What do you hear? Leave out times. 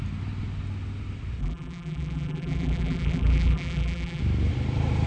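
Ducati Scrambler Desert Sled's air-cooled 803 cc L-twin engine running as the motorcycle approaches, growing steadily louder.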